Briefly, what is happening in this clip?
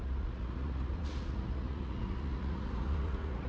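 Steady road-traffic noise of cars passing, heard from a moving e-bike, with a constant low rumble and a few vehicles swelling and fading as they go by.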